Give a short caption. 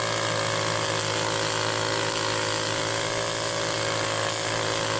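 Two-stroke gas string trimmer running at high throttle while its line edges grass along a sidewalk.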